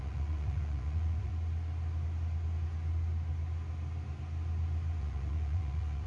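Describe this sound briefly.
Steady, deep engine-room machinery hum, even and unchanging, with faint steady tones above it.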